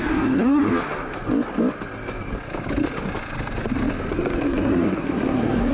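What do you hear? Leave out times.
Enduro dirt bike engine revving up and down in repeated short bursts of throttle, with dips between bursts, as it climbs a rocky creek bed. Clatter and knocks from the bike over the rocks come through.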